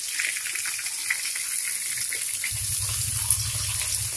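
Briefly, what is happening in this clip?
Salted fish frying in hot oil in a wok: a steady, faint sizzling hiss with scattered pops and crackles.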